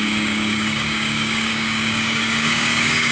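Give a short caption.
Pulling tractor's engine running hard at the starting line.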